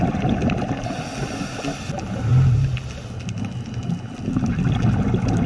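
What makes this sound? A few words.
scuba bubbles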